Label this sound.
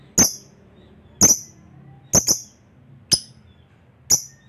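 lovebird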